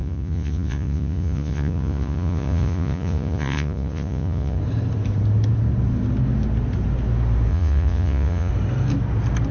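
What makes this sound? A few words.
cables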